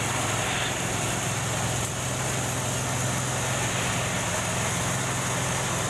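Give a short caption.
Belt-driven sugarcane juice press running steadily, its drive motor and crushing rollers giving a constant low mechanical hum.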